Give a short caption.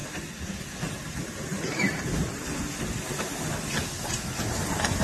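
Small steam tank locomotive pulling away with a brake van in tow. The wheels clatter over the rail joints as the brake van passes close by.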